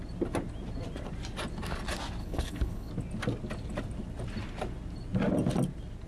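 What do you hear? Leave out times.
Irregular metallic clicks and clinks of a wrench and a battery cable terminal being fitted and tightened onto a car battery's positive post.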